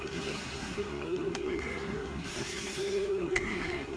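A firefighter breathing hard through an SCBA facepiece regulator while climbing, two full breaths. Each inhale is a hiss with a thin high whistle, and each exhale begins with a click and a shorter rush of air. A steady machine hum runs underneath.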